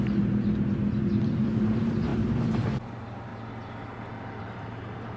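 Steady low motor hum, like an idling engine, that drops abruptly to a quieter, steadier hum a little over halfway through.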